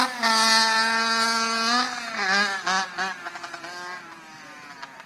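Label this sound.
dirt bike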